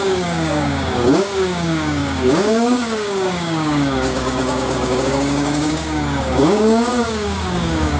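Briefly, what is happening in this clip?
Kawasaki KX motocross bike engine being revved on its stand.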